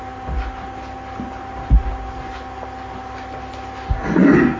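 Handling noise over a steady electrical hum: a few soft low thumps, then a brief, louder rustle about four seconds in.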